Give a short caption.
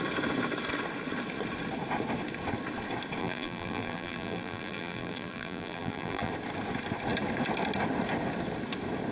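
Bicycle rolling over a rough gravel track, the tyres crunching steadily and the bike rattling with scattered small knocks, with wind on the action camera's microphone.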